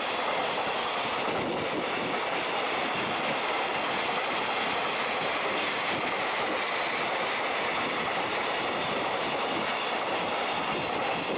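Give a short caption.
Long freight train hauled by an EF66 electric locomotive passing close by, its wheels clattering steadily over the rail joints.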